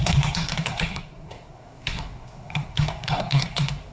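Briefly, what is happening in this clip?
Computer keyboard keys clicking as someone types a command, in several short bursts of keystrokes with brief pauses between them.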